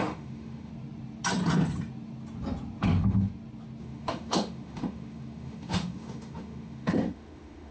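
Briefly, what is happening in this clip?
Kitchen cupboard doors opening and closing while crockery and other items are handled and set down: a string of sharp knocks and clunks.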